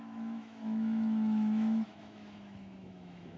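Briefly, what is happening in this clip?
Toyota Corolla AE86's four-cylinder engine revving hard as the car slides and spins its tyres on loose dirt. A long climb in revs comes first.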